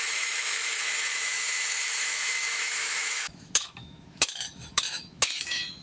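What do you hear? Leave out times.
Electric angle grinder with a thin cut-off disc cutting through steel plate, a loud, steady grinding whine with two brief dips.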